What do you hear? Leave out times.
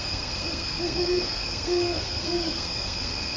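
An owl hooting.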